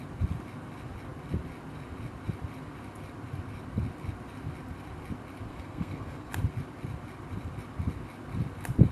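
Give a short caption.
Handling sounds of hand-sewing a fabric lining into a crocheted bag: small scattered clicks and rustles as the needle and thread are worked through the cloth, over a steady background hiss.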